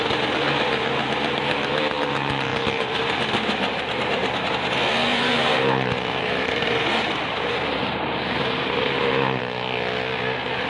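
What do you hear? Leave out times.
A motorcycle and a car running hard as they circle the vertical wall of a well-of-death pit.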